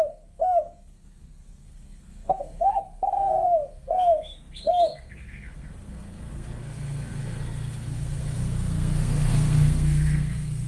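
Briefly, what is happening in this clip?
Spotted dove (tekukur) cooing: repeated phrases of four or five quick, arched coos, the later phrases trailing into a lower, softer coo.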